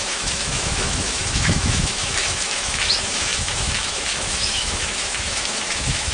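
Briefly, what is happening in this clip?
Heavy storm rain and rainwater pouring off roofs and spouts: a steady splashing hiss.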